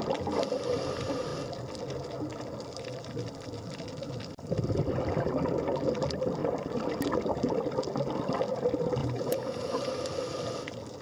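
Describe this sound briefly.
Underwater scuba breathing through a regulator: each exhale is a loud spell of bubbling that starts abruptly and fades.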